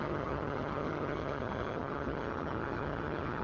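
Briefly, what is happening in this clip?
Jet engines of an Iberia Airbus A320-family airliner on final approach with gear down, passing close by.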